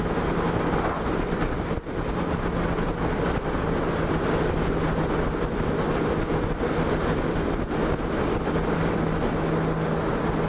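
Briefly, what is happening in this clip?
Touring motorcycle cruising at steady speed, its engine holding a constant low hum, with wind and road noise rushing over the bike-mounted microphone.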